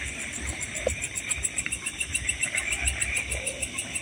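Crickets chirping in a fast, even pulse, with a low rumble underneath.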